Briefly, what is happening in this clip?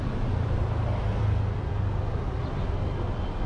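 Motorcycle running, a steady low rumble.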